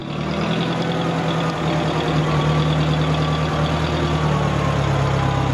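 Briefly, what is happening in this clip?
Old Case farm tractor's engine running steadily as the tractor is driven.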